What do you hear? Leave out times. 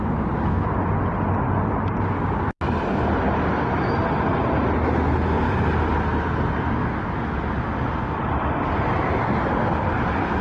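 Fire apparatus diesel engines idling, with traffic noise.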